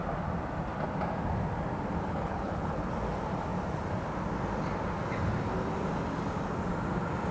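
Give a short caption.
Aerial fireworks shells bursting in a dense barrage, their booms blending into a steady rumble.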